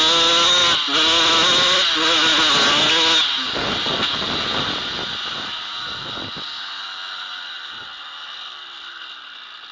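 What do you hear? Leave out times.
Dirt bike engine being ridden hard, its pitch rising and falling again and again as the throttle opens and the gears change.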